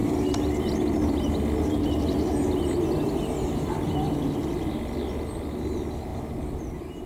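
Low drone of a distant aircraft, slowly fading away, with small birds chirping and singing in the trees.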